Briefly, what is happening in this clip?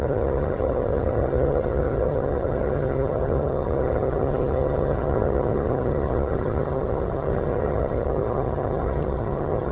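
Amtrak California Zephyr passenger train running at speed, heard from inside the car: a steady low rumble with a constant hum.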